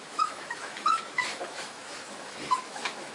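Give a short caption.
Three-week-old Saint Bernard puppies whimpering in short, high squeaks while nursing.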